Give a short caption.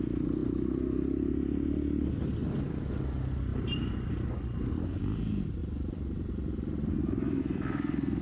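Motorcycle engine running under way, its note drifting up and down with the throttle.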